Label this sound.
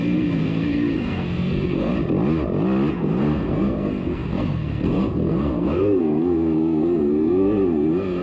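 motorcycle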